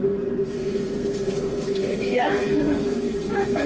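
Water running from a wall-mounted kitchen tap as hands are rinsed under the stream; the flow comes on under a second in, over a steady hum.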